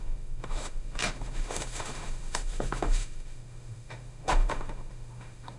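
A cardboard trading-card box being opened and a hard plastic-cased card taken out by hand: irregular rustles, scrapes and short clicks, with a couple of sharper taps about a second in and near four and a half seconds in.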